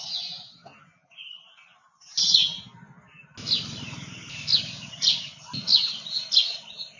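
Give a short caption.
Weaver bird singing: a run of quick, high chirps that sweep downward.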